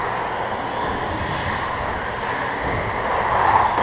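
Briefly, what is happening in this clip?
1/10-scale RC stadium trucks racing on a carpet track.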